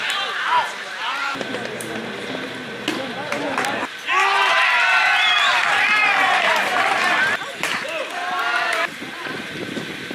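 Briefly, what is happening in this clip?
Players and spectators calling out around a baseball field.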